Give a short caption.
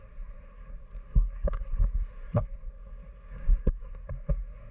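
Downhill mountain bike running fast over a rough dirt and gravel trail, recorded at the rider's helmet: a heavy low wind rumble on the microphone with tyre noise, broken by many sharp, irregular knocks and clatters as the bike hits bumps.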